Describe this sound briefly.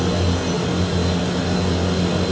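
Steady machine hum: a constant low drone over a faint hiss.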